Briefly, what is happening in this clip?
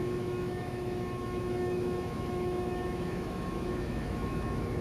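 Container ship engine-room machinery running: a steady drone with several fixed whining tones over it.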